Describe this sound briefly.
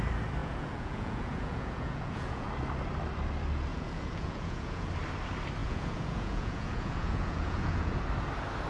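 Busy city road traffic, cars and buses passing close by.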